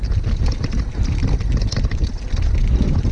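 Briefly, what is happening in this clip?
Mountain bike descending a rough dirt and rocky downhill trail: wind buffeting the helmet-camera microphone, with tyres on dirt and the bike rattling and clattering over bumps and rocks.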